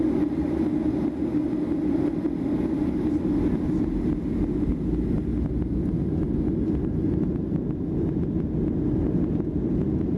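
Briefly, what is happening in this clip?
Cabin noise of a Boeing 737-800 taxiing, heard from a seat over the wing: its CFM56 jet engines running steadily at low taxi power as a hum over a continuous low rumble.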